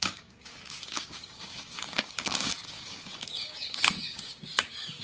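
Clear plastic wrap being peeled and torn off a cardboard box by hand, crinkling and rustling with irregular sharp crackles.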